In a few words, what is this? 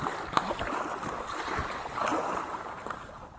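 kayak paddle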